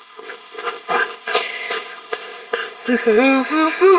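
Chopped onions and garlic tipped and scraped from a metal bowl into an oiled frying pan, with light clatter and sizzling. Near the end a voice makes a few drawn-out, sliding sounds, louder than the frying.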